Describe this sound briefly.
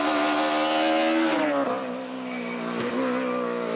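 Three rally cars, a Škoda Fabia, a BMW E36 3 Series and a Peugeot 106, pass one after another at full throttle.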